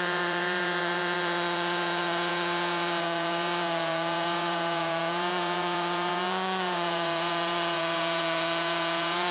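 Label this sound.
chainsaw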